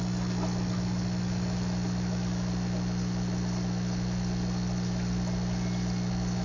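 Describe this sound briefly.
Steady hum of an aquarium air pump driving a sponge filter set to full flow, with bubbling water over it.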